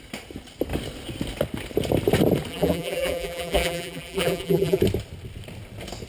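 Mountain bike riding down a rock garden past the microphone: tyres and bike knocking and clattering over the rocks. It is loudest from about two to five seconds in, then fades as the bike moves away.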